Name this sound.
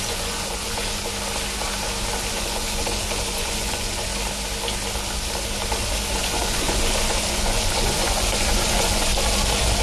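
frying oil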